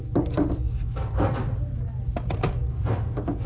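A series of short, irregular knocks and clunks, a few a second, over a low steady rumble.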